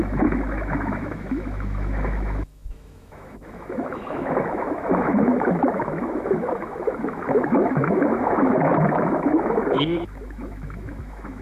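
River water rushing and splashing over a shallow, rippled stretch, as an irregular noise. It drops out briefly about two and a half seconds in, then comes back louder and quietens near the end.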